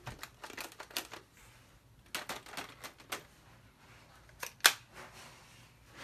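Hard plastic clicks and taps from handling a Squeakee balloon-dinosaur robot toy, pressed and tapped in two quick flurries, with one sharper click about four and a half seconds in. The toy itself stays silent and does not switch on.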